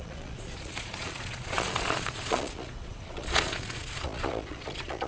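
A large sheet being peeled off the face of a freshly flipped reverse-method mosaic, crinkling and crackling in several surges from about one and a half seconds in. The crackle is the model being stripped away from the glued stone, ceramic and glass tesserae.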